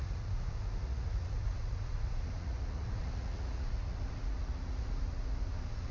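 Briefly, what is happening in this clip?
Piper Cherokee 180's four-cylinder Lycoming engine running steadily as a low, even drone, heard through the cockpit headset intercom on final approach.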